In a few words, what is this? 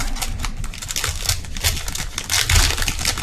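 card wrapper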